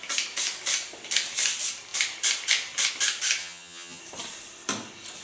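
Hand pump spray bottle of hair-setting product being sprayed onto hair in about a dozen quick squirts, three or four a second, stopping about three and a half seconds in.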